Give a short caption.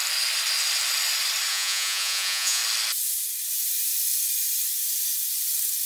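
A power tool working on metal: a steady, harsh noise with a faint high whine.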